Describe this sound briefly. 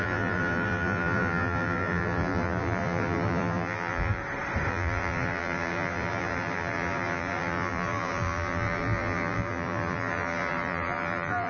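Electric angle grinder with a small cutting disc running and cutting into a steel flat bar, a loud steady whine.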